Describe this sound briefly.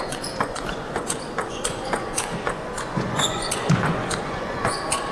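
Table tennis rally.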